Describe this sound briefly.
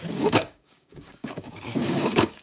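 Large cardboard guitar shipping box being shifted and handled, with rustling and scraping and a couple of sharp knocks.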